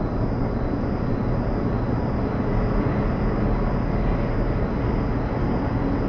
Crescent Heights, Calgary, AB, Canada - Garbage Room Bleeping
A weird refuge for the cold and tired. It was very warm in this outdoor nook, surrounded on almost all sides. This building is currently under construction, and it smells new and looks new, and no one is around. I could have fallen asleep; I should have fallen asleep. Why is the garbage room bleeping anyway?
Zoom H4n Recorder jammed under a locked door